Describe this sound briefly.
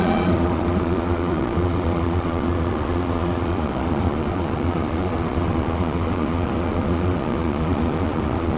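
EH500 electric locomotive hauling a container freight train at crawling speed, its cooling blowers running with a steady hum and the wheels giving thin high squeals over the rails.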